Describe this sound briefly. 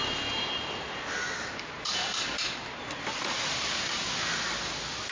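Crows cawing over steady street background noise.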